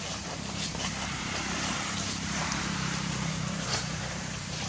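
A low engine hum, a little louder in the middle, over a steady noisy background.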